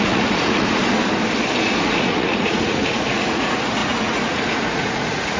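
Factory machinery running with a steady, even mechanical noise and hum that does not change.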